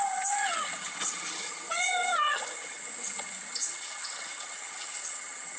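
A domestic cat meows twice: a drawn-out meow at the start and a shorter, louder one about two seconds in. Behind it runs the steady high drone of cicadas.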